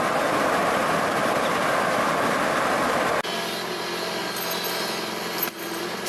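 Water rushing through a breach in an earth-and-rock dam, a loud, even rush. About three and a half seconds in it cuts abruptly to a quieter, steady diesel engine hum from a working excavator.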